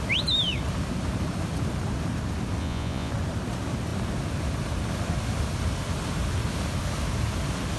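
Muddy flash-flood water rushing and churning, a steady loud rush with a deep rumble. About half a second in, a single short high chirp rises and falls.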